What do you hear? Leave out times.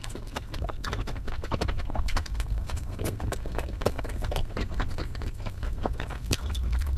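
Close-up eating sounds sped up to double speed: rapid wet chewing and biting with some crunches, and fingers scraping and mixing rice on a plate, over a steady low hum.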